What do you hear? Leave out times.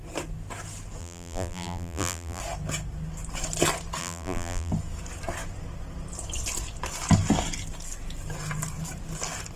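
Hands kneading and gathering soft bread dough in a glass bowl: a faint, irregular scatter of squishes, slaps and light knocks against the bowl.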